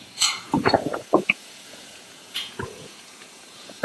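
A sharp click about half a second in, then a few faint, short smacks: mouth noises of tasting a just-taken sip of beer.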